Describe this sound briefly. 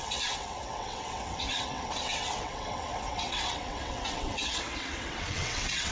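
Metal wok ladle scraping and clinking against an aluminium wok in repeated, irregular strokes while stir-frying, with the food sizzling in the pan.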